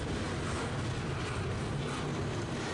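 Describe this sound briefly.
Freight train of two-bay covered hopper cars rolling past close by: a steady rumble with wheels clicking over the rails.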